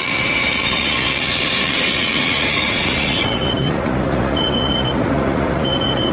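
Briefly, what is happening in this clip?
Haas TM-1 CNC vertical mill cycling through automatic tool changes over a steady machine hum.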